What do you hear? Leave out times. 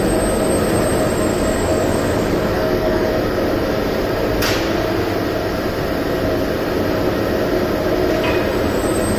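Electric overhead crane running steadily, carrying a suspended lifting beam, with a steady mechanical whine and rumble from its motors and wheels on the rails.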